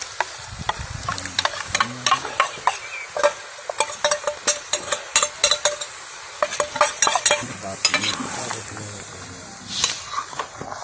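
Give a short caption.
Metal spatula clanking and scraping against a steel wok as chunks of raw pork with onion, tomato and spice paste are stirred together.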